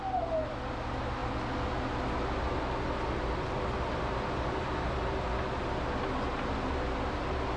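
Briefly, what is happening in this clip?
Pet blow dryer running steadily, a loud rush of air.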